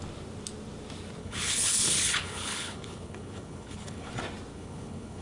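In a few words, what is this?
laptop chassis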